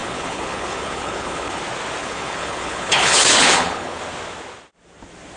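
Steady outdoor background hiss. A louder rush of noise swells about three seconds in and fades away, and the sound drops out briefly near the end.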